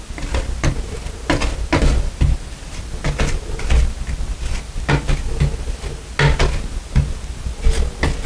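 Putty knife scraping and tapping across glazed shower wall tile, pressing fresh grout into the joints in short, irregular strokes.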